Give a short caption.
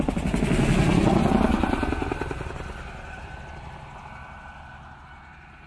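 Helicopter rotor chopping in a fast, even beat.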